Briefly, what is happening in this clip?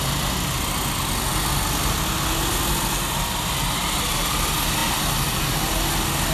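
City road traffic: a steady rumble of passing vehicles.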